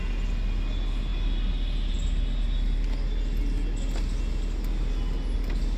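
Steady, even vehicle rumble heard inside an SUV's cabin, strongest in the deep bass, with a few faint ticks.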